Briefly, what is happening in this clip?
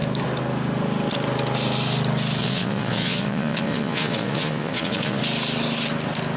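Parchment paper crinkling and rustling as it is pressed into a cast iron Dutch oven.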